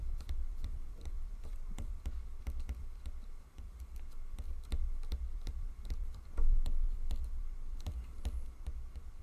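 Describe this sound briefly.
Typing on a computer keyboard: quick, irregular key clicks throughout, over a steady low hum.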